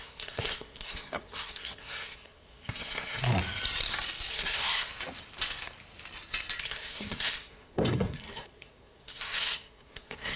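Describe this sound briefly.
Broken window glass being swept up with a straw broom and gathered by hand off a wooden floor.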